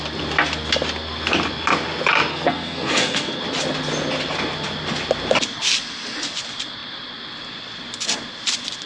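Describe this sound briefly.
Irregular metallic clicks and knocks of hand tools working under a car's dashboard, over a low steady hum.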